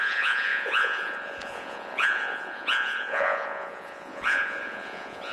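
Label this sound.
dog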